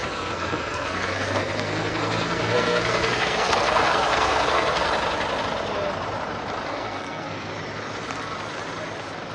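Large diesel bus engine running close by, a low steady hum with a broad rush over it that swells to its loudest about halfway through and then fades.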